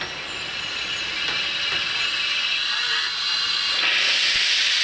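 Steam hissing from narrow-gauge steam locomotives standing in steam, swelling to a loud hiss about four seconds in.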